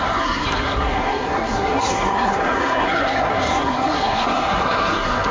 Peter and Paul Fortress, Saint-Petersburg, Russia - On the Peter and Paul Cathedral square
SPb Sound Map project
Recording from SPb Sound Museum collection
21 March 2015, 11:50